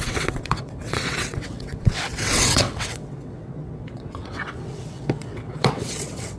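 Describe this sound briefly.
Seal tabs being picked at and torn off the edge of a cardboard smartphone box by fingernails: scattered scratching, small clicks and short tearing sounds.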